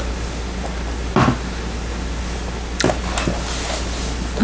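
Drinking from a plastic cup and setting it down: a few short knocks and swallowing sounds, the loudest about a second in, over a steady low hum.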